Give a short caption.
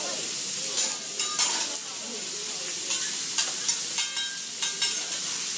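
Food sizzling on a hibachi steel griddle, with a metal spatula striking and scraping the plate.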